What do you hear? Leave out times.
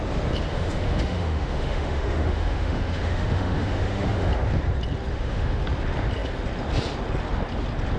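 A vehicle running steadily, with wind noise on the microphone and a few brief ticks.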